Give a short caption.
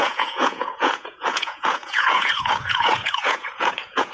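Close-miked biting and chewing of crunchy reshaped ice coated in matcha powder: a dense run of many small, sharp crunches and crackles.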